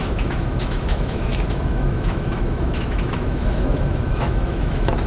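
Scattered light clicks of a computer keyboard and mouse being used, over a steady low room hum.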